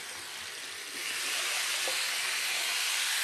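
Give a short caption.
Running tap water pouring onto a smartphone lying in a basin, a steady rushing splash.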